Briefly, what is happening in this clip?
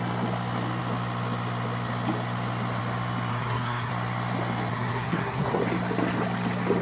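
Electric air pump of a vortex compost tea brewer humming steadily as it drives air up through PVC tubes into a barrel. Water gurgles and splashes as the brew rotates and aerates.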